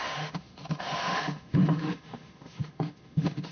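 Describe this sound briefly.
Handling noise from the Tiko 3D printer and its loose Bowden tube being moved about by hand: irregular rubbing, scraping and clicking of plastic and tubing.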